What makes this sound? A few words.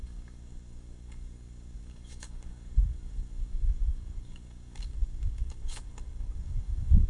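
wind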